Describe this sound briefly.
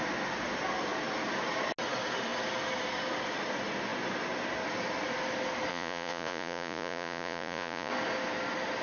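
Stationary steam engines running: a steady, dense mechanical noise with hiss and faint hum, without a clear beat. It is broken by a few very brief dropouts.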